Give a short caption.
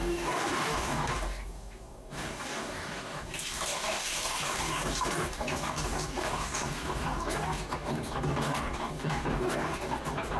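Washing machine mid-cycle: water sloshing in the turning drum over a low motor hum.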